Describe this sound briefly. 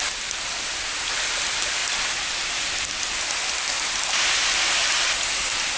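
Steady rushing of a waterfall.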